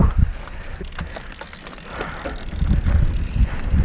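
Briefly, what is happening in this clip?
Wind rushing over a helmet-mounted camera's microphone with the rattle of a downhill mountain bike and its tyres on a dirt trail.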